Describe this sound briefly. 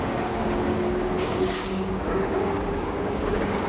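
Engine and road noise inside the cabin of a Mercedes-Benz OH 1518 bus under way.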